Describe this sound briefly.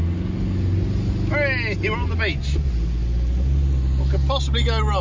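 Inside the cabin of a VW Passat driving on beach sand.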